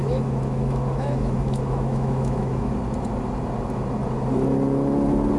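Ferrari 458 Italia's V8 engine heard from inside the cabin, pulling in fourth gear under gentle acceleration with a steady note. About four and a half seconds in it gets louder and higher in pitch.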